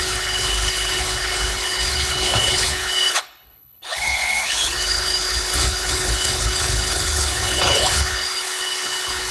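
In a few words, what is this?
power tool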